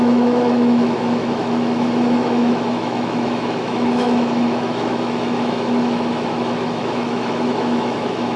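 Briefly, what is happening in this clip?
Kalamazoo horizontal metal-cutting bandsaw running steadily, its blade cutting through a clamped metal bracket piece at an angle, with a steady motor hum.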